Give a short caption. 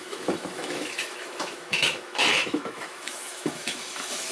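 Scattered knocks, clatters and rustles of a cobra being handled in a plastic drawer enclosure: the snake's body and the handler's hand bumping the plastic sides and shifting the bark-chip substrate.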